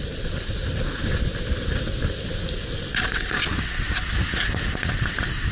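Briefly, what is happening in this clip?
Water rushing and spraying off a Windrider 17 trimaran's outrigger float under sail, a steady hiss with wind buffeting the microphone.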